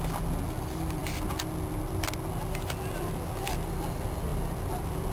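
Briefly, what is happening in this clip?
Cabin noise of an Airbus A340-300 moving on the ground: a steady low rumble from its four engines and wheels.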